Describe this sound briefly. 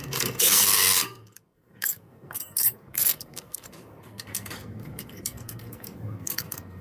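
Clatter and metallic clinking as a car wheel is hung on the hub and its lug nuts are handled.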